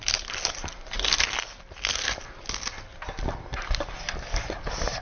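Close-miked crunching and crackling of food being eaten and worked by hand, in quick irregular crackles.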